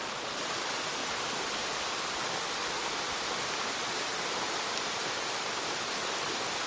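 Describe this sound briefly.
Clear, shallow river rushing steadily over boulders and small rapids.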